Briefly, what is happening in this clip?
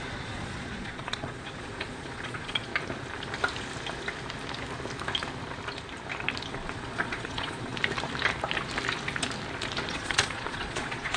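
Battered boneless chicken pieces deep-frying in hot oil.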